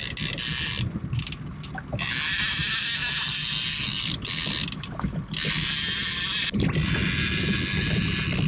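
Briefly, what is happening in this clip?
A fishing reel's drag buzzes as a hooked landlocked salmon pulls line off in runs.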